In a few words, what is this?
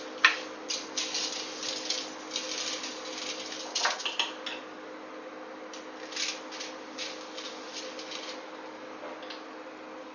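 aluminium foil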